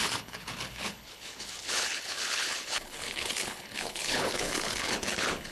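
Plastic release film being peeled off cured epoxy repairs on a carbon/Kevlar kayak hull and crumpled in the hand, with irregular crinkling and crackling. The film comes away easily, not stuck to the cured resin.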